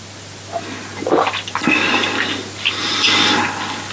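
A man sipping and swallowing beer from a glass, then tasting it with soft wet mouth sounds and lip smacks; the sounds begin a little under a second in and are faint.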